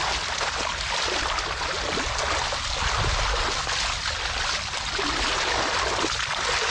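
Hands squelching and scooping through wet mud and shallow water while digging for catfish, a steady wet crackling and sloshing.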